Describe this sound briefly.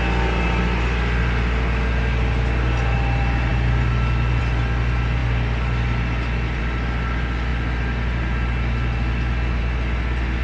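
Compact tractor's diesel engine running steadily as it pulls away across the lawn towing an implement.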